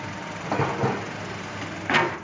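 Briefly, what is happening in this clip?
Diesel engines of a hydraulic excavator and a Hino dump truck running steadily while the excavator loads hard soil into the truck's bed.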